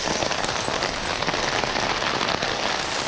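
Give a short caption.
Heavy rain pouring down in a steady downpour around a pop-up canopy.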